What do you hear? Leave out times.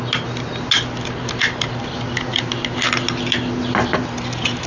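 Plastic case of a Linksys WUSB300N wireless USB adapter being pried apart, giving a scatter of small sharp clicks and snaps.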